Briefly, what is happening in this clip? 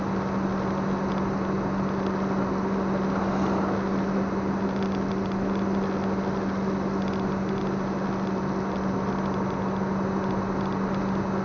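Engine of a moving road vehicle running with a steady hum, heard from inside, over a haze of tyre and road noise on a wet road.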